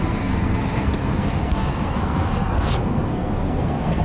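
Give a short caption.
Riding noise from an electric bike on the move: wind buffeting the microphone over a steady road rumble.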